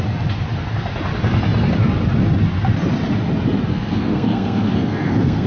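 Low rumble of a train, swelling about one and a half seconds in and holding steady.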